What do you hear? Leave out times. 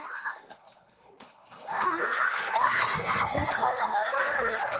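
Children shrieking and yelling at play.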